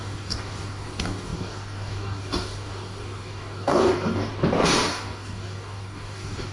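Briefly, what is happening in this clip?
A steady low hum with scattered knocks and clunks.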